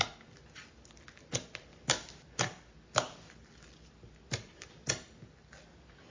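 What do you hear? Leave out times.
Thick white slime being peeled up, folded and squeezed by hand, giving irregular sharp clicks and pops, in bunches with short quiet gaps.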